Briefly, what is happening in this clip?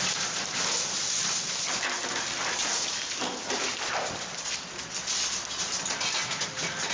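Hydraulic demolition shear on a Cat 314D LCR excavator crushing and raking broken concrete and rebar from a bridge deck: a dense, continuous, irregular crackle and clatter of breaking concrete and shifting debris, with the excavator's engine running underneath.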